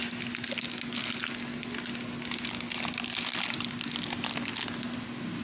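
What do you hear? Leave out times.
A paper wrapper crinkles and rustles in the hands with many small crackles.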